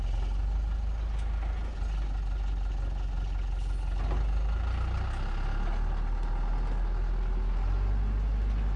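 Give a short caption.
Log truck's engine running hard and steadily, labouring on a steep loose-dirt slope.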